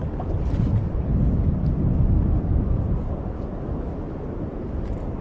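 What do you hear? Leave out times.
Steady low rumble of wind and sea around a small fishing boat on open water, with a few faint ticks.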